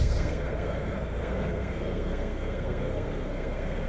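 Narrowboat hull pushing through thin canal ice: a steady crunching and crackling, with the boat's engine running low underneath.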